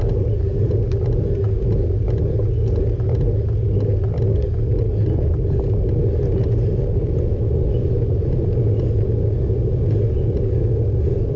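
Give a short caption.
Steady low rumble of a road bike rolling on rough pavement, its tyre noise and road vibration picked up by a handlebar-mounted camera, with no change in level.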